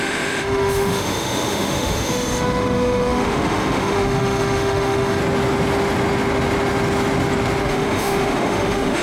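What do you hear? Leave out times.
Bay-Lynx Ultralite volumetric concrete mixer running as it pours concrete down its chute. The truck engine drives the mixer through the rear engine power take-off.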